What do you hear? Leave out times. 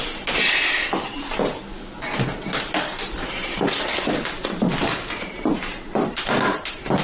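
Small hard household objects clattering and clinking as they are handled and knocked together on a nightstand, a quick irregular run of sharp knocks throughout.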